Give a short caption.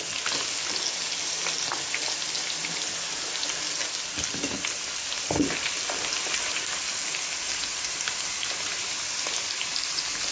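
Pork frying down in its own hot rendered fat in a pan: a steady sizzle with scattered crackles and pops.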